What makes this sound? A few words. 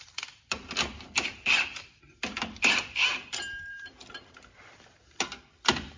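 sway bar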